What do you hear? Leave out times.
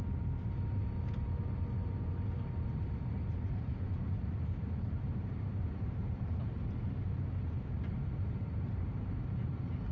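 Airbus A319 cabin noise during the descent to land: a steady low rumble of engines and airflow, with a faint steady whine over it.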